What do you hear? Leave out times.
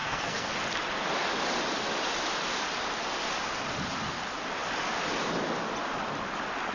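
Small sea waves breaking and washing over a bank of stranded seaweed at the shoreline.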